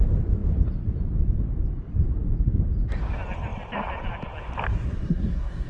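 Wind buffeting the microphone of a body-worn camera in a steady low rumble. A brighter, higher noise joins it for about two seconds, starting about three seconds in.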